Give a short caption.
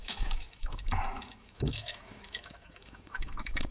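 Small irregular clicks, taps and scrapes of a Phillips screwdriver tightening a wire under a light switch's terminal screw, with the switch and its wires being handled.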